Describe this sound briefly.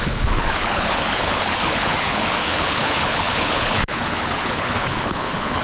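Water from a small waterfall rushing steadily over rock ledges close by.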